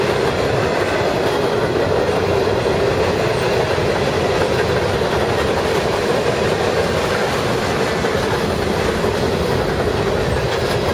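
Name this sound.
freight train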